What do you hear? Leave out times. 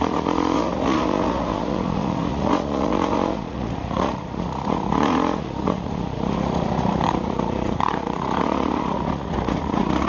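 Kawasaki KX450F dirt bike's four-stroke single-cylinder engine running hard on a trail ride, its revs rising and falling as the throttle opens and closes, with occasional knocks and clatter from the bike over rough ground.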